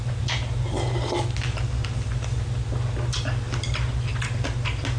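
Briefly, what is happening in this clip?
A person slurping instant ramyun noodles and broth.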